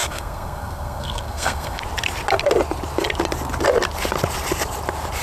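Footsteps crunching through snow. An uneven run of crunches starts about one and a half seconds in and is loudest in the middle, over a steady low rush.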